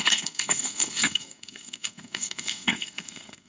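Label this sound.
paper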